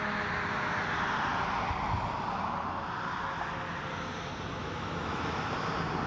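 Road traffic: cars passing, a steady rush of tyre and engine noise that eases about two and a half seconds in and builds again near the end. At the very start the last falling tone of the tornado siren winding down fades out.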